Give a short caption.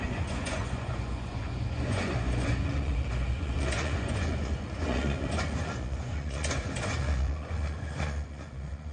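NGTW6 "Leoliner" articulated tram running through the turning loop and pulling away, with a steady low rumble of its running gear on the rails.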